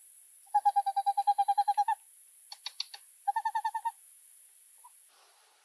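A bird calling: a fast run of about a dozen identical hooting notes at a steady pitch, then after a pause a shorter run of about seven more. A few light clicks fall between the two runs.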